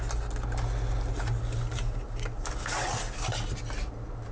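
Cardboard perfume packaging being handled: light rustling and small clicks, with a longer scraping rub about two and a half seconds in as the bottle is drawn out of its black inner box.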